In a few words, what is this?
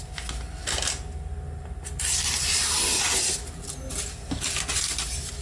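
newspaper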